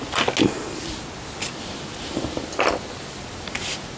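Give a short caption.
Desk sounds while drawing: a few light knocks of art supplies being handled.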